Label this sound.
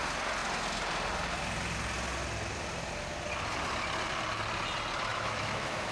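road traffic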